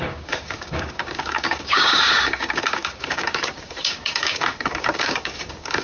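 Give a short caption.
Foil-lined protein-powder sachet crinkling and being tapped as the powder is shaken out into a bowl: a run of small irregular clicks and rustles.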